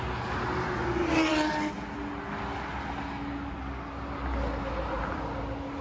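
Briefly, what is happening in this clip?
Continuous motorway traffic heard from an overpass, swelling and fading as cars pass beneath.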